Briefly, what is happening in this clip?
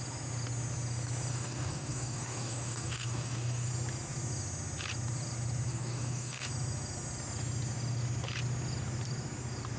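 Diesel locomotive engine drone, low and steady, growing louder as the Northshore Mining train approaches. Insects, crickets among them, buzz steadily in high pitch, with scattered sharp clicks.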